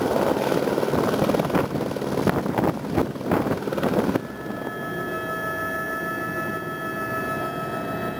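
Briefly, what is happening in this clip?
Air-ambulance helicopter starting up.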